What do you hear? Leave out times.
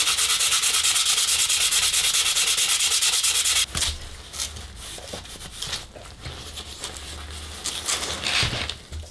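Steel plane iron of a Stanley 75 bullnose plane being lapped by hand on abrasive paper.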